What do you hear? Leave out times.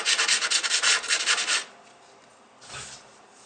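Soft pastel chalk scraping across sandpaper in rapid back-and-forth strokes.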